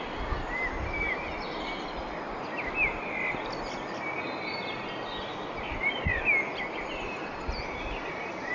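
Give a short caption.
Small birds chirping and singing continuously over steady outdoor background noise, with a few low thumps and bumps close to the microphone.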